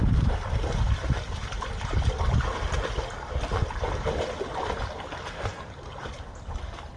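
A dog wading and swimming in shallow lake water, splashing and sloshing with uneven bursts, under a low fluctuating rumble of wind on the microphone.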